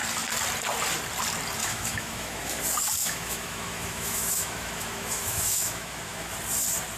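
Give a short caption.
Footsteps wading through shallow floodwater.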